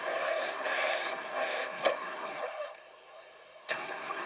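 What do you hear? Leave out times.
Wood lathe running with a steady hum while a turning tool cuts and scrapes a spalted cherry goblet stem.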